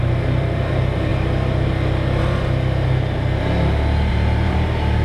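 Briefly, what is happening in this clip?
Side-by-side UTV engine running as the machine drives along a dirt trail, heard from on board.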